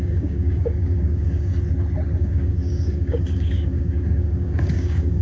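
Steady low rumble of an idling vehicle engine, with a faint even hum above it.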